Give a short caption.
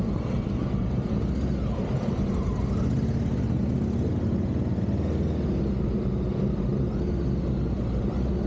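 Honda Africa Twin CRF1100's 1084 cc parallel-twin engine running continuously as the bike is ridden round a dirt track, with small rises and falls in revs.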